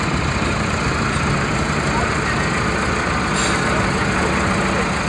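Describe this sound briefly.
Avia trial truck's diesel engine running steadily under load as the truck crawls across a steep, rutted slope.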